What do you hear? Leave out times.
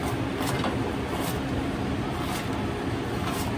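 A steady low machine hum with a few light clicks and knocks of kitchen handling on top.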